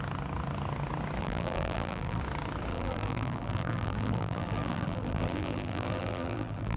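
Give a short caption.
Several off-road motorcycle engines revving hard and unevenly together as the bikes labour through deep, rutted sand.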